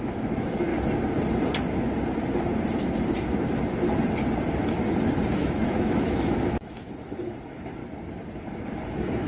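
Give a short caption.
Thunderstorm: rain falling steadily, with a continuous low rumble under it and a few sharp ticks.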